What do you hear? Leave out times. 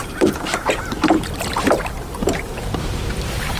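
A hooked largemouth bass splashing and thrashing at the water's surface beside a boat as it is reeled in, with scattered small splashes.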